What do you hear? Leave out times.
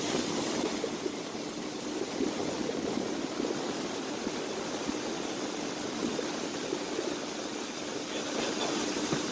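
A boat's outboard motor running steadily at one pitch, over a constant rushing noise.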